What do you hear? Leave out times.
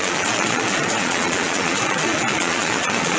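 High-speed rapier loom with a jacquard head running at full speed: a loud, steady mechanical clatter that does not let up.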